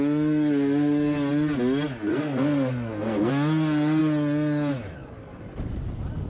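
Dirt bike engine running hard under the rider. Its pitch drops and climbs back twice in the middle as the revs fall and pick up again. About five seconds in, the engine sound cuts off suddenly, leaving a quieter rushing noise.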